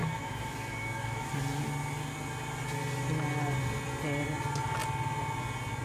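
A steady hum with faint voices in the background and a sharp click at the start.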